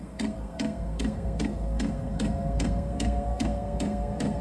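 Hcalory diesel heater's fuel pump ticking evenly, about two and a half clicks a second, as it draws diesel through the fuel line during start-up, over a steady hum.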